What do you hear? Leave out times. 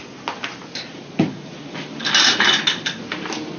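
Scattered light knocks, clinks and clatters as a mug is carried and set down on a desk and someone settles at a computer.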